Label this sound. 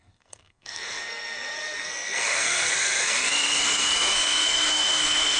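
drill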